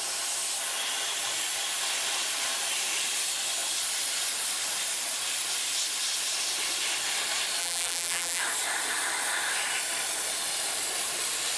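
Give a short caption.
Dry ice blasting gun firing a compressed-air stream of dry ice against a car's underside: a loud, steady hiss that cuts in suddenly as the trigger is pulled.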